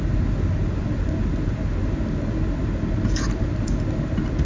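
Steady low background rumble of room and microphone noise, with a faint click about three and a half seconds in.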